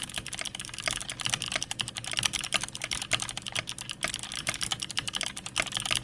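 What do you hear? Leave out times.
Fast typing on a 60% custom mechanical keyboard with lubed Kailh Speed Bronze clicky switches in an aluminium Tofu case: a dense clatter of keystrokes.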